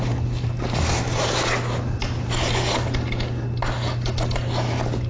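A road-bike tyre bead being worked off the rim by hand, rubber scraping and rubbing against the rim in short, irregular bursts. The tyre is a stiff one, hard to get off.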